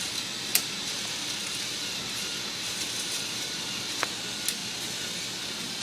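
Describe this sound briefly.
K'nex roller coaster's motor-driven chain lift running with a steady whine and rattle.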